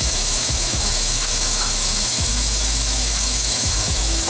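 Kitchen tap running steadily, a constant hiss of water, with a few faint knocks.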